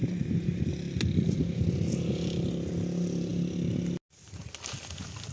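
A vehicle engine idling steadily, with a sharp click just after half a second in. The engine sound cuts off abruptly about three and a half seconds in, leaving only faint scattered noises.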